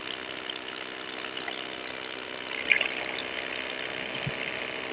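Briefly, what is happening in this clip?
Paramotor engine running at a steady pitch, heard faint and muffled under a steady hiss.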